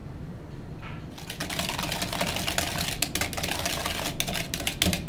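A utensil stirring thick gochujang sauce in a plastic mixing bowl: rapid clicking and scraping against the bowl, starting about a second in and lasting about four seconds.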